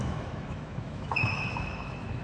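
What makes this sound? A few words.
badminton shuttlecock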